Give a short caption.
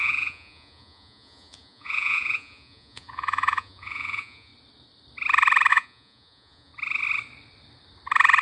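A frog calling over and over.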